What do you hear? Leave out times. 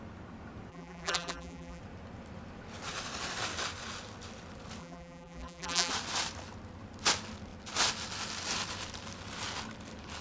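Thin plastic shopping bag crinkling and rustling in irregular short bursts as a kitten burrows into it and paws at it, over a steady low hum.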